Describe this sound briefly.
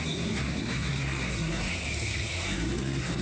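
Old overloaded truck's engine revving up and down several times.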